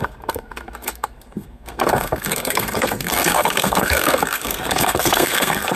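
Clear plastic packing bag crinkling as hands work an action figure out of it: a crackle of small crisp clicks, sparse at first and much busier from about one and a half seconds in.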